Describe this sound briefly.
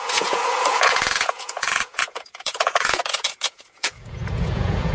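Hand work on plumbing fittings with hand tools: a faint, rapid, irregular run of clicks, taps and scrapes.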